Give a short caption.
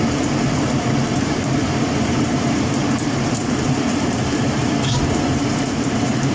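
Water boiling hard in a wok under a steaming rack.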